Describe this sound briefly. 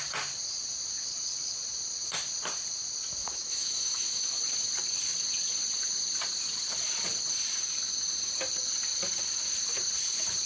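Steady high-pitched chorus of insects, with scattered clusters of sharp knocks, two to five at a time, through the first two-thirds.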